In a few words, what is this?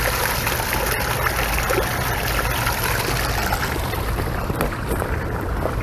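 waterfall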